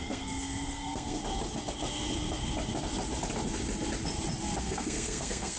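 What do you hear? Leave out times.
Enshu Railway electric train set 2008F pulling out of the station and passing close by. Its wheels click over the rail joints, and a low motor whine rises slightly in pitch as it accelerates.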